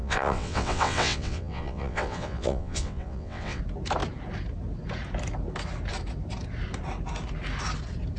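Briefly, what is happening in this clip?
Paper pages of a cookbook being turned by hand: soft rustles and flicks, one after another.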